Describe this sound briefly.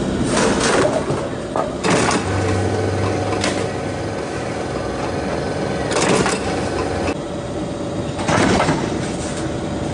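Motor-driven guillotine shear cutting sheet steel.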